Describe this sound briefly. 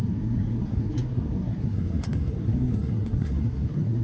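Steady low rumble of airflow and engines heard inside the cabin of an Airbus A330-300 airliner in flight, on its approach to land.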